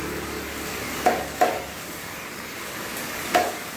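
Meat cleaver chopping chicken on a thick wooden chopping block: three sharp chops, two in quick succession a little over a second in and a third near the end.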